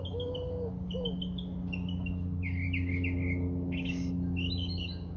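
Small songbirds chirping and singing in short, quick repeated phrases, some falling in pitch.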